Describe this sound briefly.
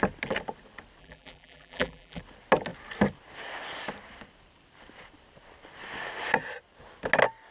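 Steel knife and fork clicking and scraping against a plastic cutting board while a thick grilled steak is cut, in a scatter of sharp clicks with short scrapes between them.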